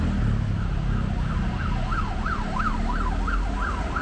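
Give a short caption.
Heavy road traffic rumbling.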